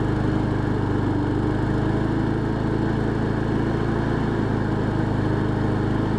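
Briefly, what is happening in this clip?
Briggs & Stratton Quantum single-cylinder engine on a Murray push mower running steadily at a fixed, fast throttle on its newly fitted carburetor, after a cold start that caught on the first pull.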